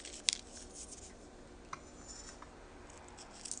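Fingers sprinkling black sesame seeds over nori-wrapped hot dogs and eggs: a few light ticks and one sharper click about half a second in, over a faint steady hum.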